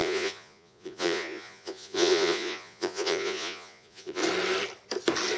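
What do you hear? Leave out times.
Handheld immersion (stick) blender motor whirring in about six short bursts as it purées boiled, drained cauliflower in a stainless steel saucepan.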